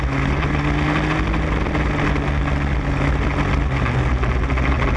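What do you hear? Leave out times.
Raket 120 two-stroke kart engine running on track, recorded onboard.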